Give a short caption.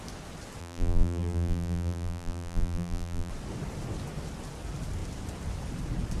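Steady rain with rolling thunder.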